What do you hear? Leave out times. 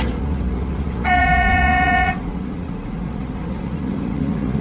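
Regional train running with a steady low rumble and a few faint clicks.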